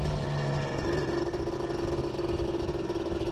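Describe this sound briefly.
Yamaha Blaster's 200cc two-stroke single-cylinder engine, fitted with a Doma Racing full exhaust, running under way on the move.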